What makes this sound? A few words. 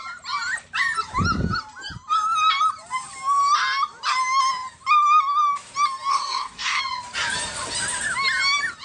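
puppies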